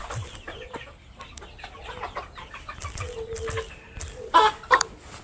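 A flock of young Sonali chickens calling in their pen, mostly soft and scattered, with two short, louder calls close together near the end.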